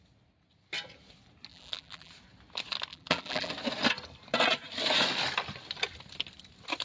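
Steel shovel scraping and scooping through broken concrete rubble and gravel: a run of gritty scrapes with clinks and crunches of stone, starting about half a second in and busiest in the middle.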